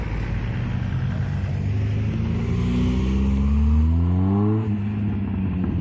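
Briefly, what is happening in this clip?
Lowered mini pickup truck's engine pulling away under acceleration: a steady low rumble.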